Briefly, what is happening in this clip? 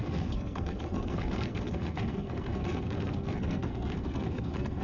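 Electric mobility scooter driving along rough asphalt: a steady motor whine over the rumble of the tyres, with scattered rattles and clicks from the scooter.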